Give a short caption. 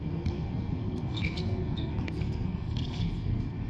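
Basketball dribbled on a hard outdoor court: about six bounces at uneven intervals, with a few faint short chirps between them.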